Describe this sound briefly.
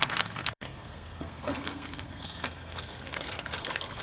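Close handling sounds of food preparation: a knife scraping and peeling bananas and hands working flour in a stainless-steel bowl, with dense, scratchy crackling that comes in clusters.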